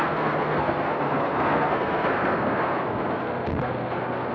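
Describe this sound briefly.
Motorcycle engine running at road speed, its steady drone buried under heavy wind rush on a bike-mounted camera microphone.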